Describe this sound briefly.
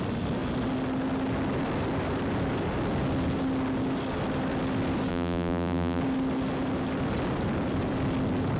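Electric motor and propeller of an RC model airplane, heard loud and close from a camera on its fuselage: a steady propeller drone under heavy rushing noise.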